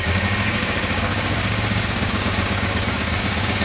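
Honda CL350's air-cooled parallel-twin engine, just fired up, idling steadily at a fast idle while still cold.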